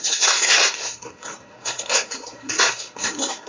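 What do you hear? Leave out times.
Trading cards handled by hand: several bursts of cards sliding and flicking against each other, with light clicks and taps as cards are set down on a glass counter.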